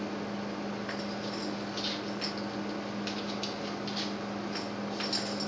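Dog sniffing at a cockroach in short, faint snuffles, in a few clusters from about half a second in, over a steady low hum.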